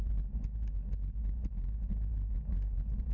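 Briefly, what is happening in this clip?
Wind buffeting a handlebar-mounted action camera's microphone as the bicycle rides along, a loud steady low rumble, with irregular rattling clicks from the mount and bike shaking over the road surface.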